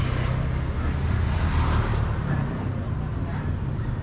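Motor scooter passing close by: a steady low engine hum with a rush of noise that builds to about two seconds in and then eases off.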